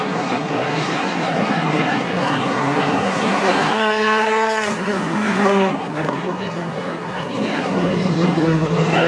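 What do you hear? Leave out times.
Engines of compact stock cars racing on a short oval, several cars at once.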